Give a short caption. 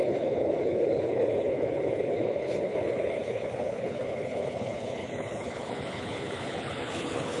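Waste-oil burner stove running: a steady rushing noise of its battery-powered blower forcing air into the burning old engine oil and vegetable oil.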